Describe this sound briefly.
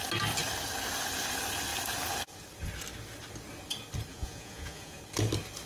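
Hot oil sizzling steadily as balls of fritter batter deep-fry in a stainless saucepan.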